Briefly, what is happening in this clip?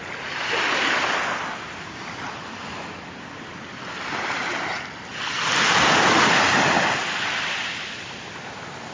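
Small waves breaking and washing up onto a sandy beach.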